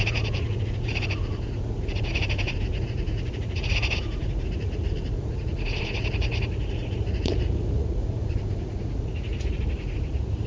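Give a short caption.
Eurasian magpies chattering.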